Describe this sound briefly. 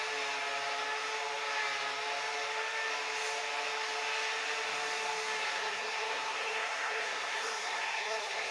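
Angle grinder with a buffing pad running steadily, a continuous motor whine as it buffs stainless steel.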